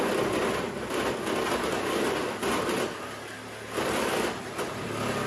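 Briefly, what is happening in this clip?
A spot-welded sheet-metal body panel being flexed back and forth by hand, crackling and creaking as the spot welds give.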